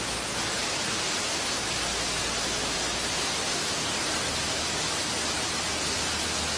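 Steady rush of a fast-flowing river, fading out near the end.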